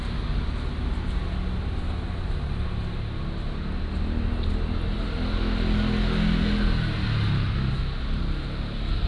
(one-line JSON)
{"title": "Fuxing Rd., Jinhu Township - small Town", "date": "2014-11-03 15:51:00", "description": "Town, Shopping Street, In front of convenience stores, Traffic Sound", "latitude": "24.44", "longitude": "118.42", "altitude": "27", "timezone": "Asia/Taipei"}